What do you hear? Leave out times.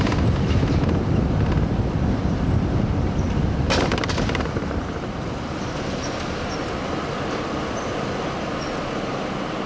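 City street traffic noise with a vehicle engine running.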